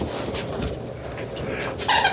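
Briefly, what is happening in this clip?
Puppy giving short, high squeals while playing with a larger dog.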